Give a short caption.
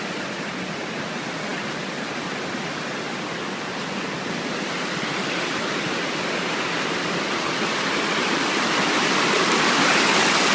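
Muddy, flood-swollen creek rushing and churning over rocks beside the road, a steady roar of water.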